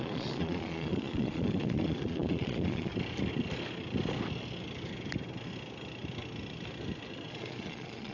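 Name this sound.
traffic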